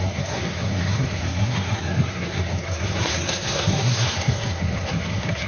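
Seawater splashing and churning around a wire fish trap as it is hauled up against the side of a boat, with one sharper splash about three seconds in, over the steady low hum of a boat engine.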